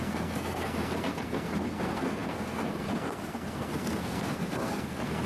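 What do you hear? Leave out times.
A small boat's motor runs steadily with a low hum while the hull breaks through thin river ice, with continuous crackling and scraping of ice against the hull.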